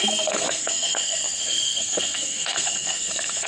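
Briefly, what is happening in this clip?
A steady high-pitched insect drone from tropical forest insects, with scattered sharp knocks and clicks from hands working around sawn planks.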